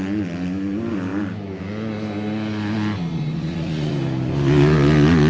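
Motocross bike engines revving up and down on the track, their pitch rising and falling repeatedly; the sound grows louder about three-quarters of the way in.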